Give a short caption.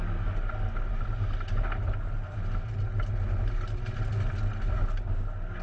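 Peugeot 106 1600 rally car at full speed, heard from inside the cabin: the engine revs rise and drop again and again as it is driven through the gears, over a loud, heavy road and drivetrain rumble. Occasional sharp clicks and rattles are heard above it.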